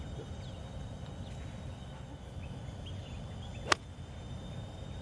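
A wedge strikes a golf ball once about four seconds in: a single sharp click. Behind it are a steady low rumble and faint bird chirps.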